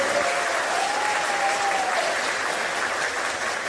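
Audience applauding in a hall, steady clapping from many hands. A faint held tone, rising in pitch and then levelling off, sounds through it from about half a second in until past two seconds in.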